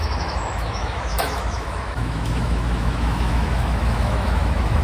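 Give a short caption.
Narrowboat's diesel engine running at low revs as the boat passes along the canal, a steady low hum.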